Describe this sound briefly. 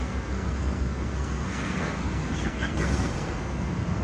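Steady wind rumbling and buffeting on the microphone.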